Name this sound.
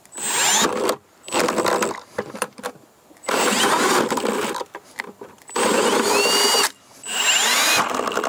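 cordless drill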